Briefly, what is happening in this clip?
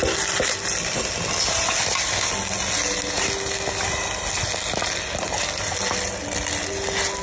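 Chopsticks stirring fried fish cakes in a stainless steel pot, with a steady sizzle from the still-hot caramel sauce and scattered sharp clicks of the chopsticks against the pot.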